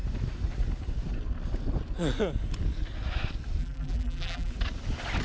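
Wind buffeting the camera microphone over the steady rumble and rattle of a mountain bike's tyres rolling fast down a dry dirt singletrack, with a short falling cry about one and a half seconds in.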